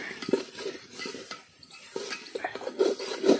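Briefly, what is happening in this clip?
Metal spatula scraping and clinking against an aluminium handi as a thick spice-and-tomato masala is stirred and fried. The strokes come irregularly.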